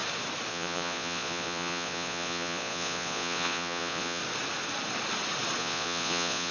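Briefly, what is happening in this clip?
Tall single-jet fountain shooting water about 25 metres high, with a steady rush of spray falling back into its basin.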